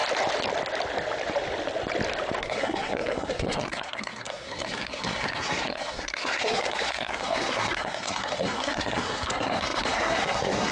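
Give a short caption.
Water rushing and splashing down an open-top outdoor water slide around a sliding rider.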